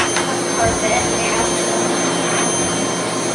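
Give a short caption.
Dirt Devil Easy Elite SD40010 canister vacuum running steadily, its motor giving a constant hum with a whine over the rush of air.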